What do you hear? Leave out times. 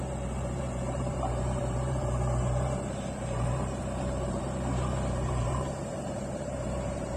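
Diesel engines of a JCB backhoe loader and a tipper lorry running steadily, the low engine note dipping briefly a few times.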